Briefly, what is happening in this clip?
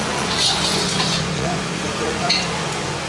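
Shallots and egg sizzling as they fry in oil in a steel wok.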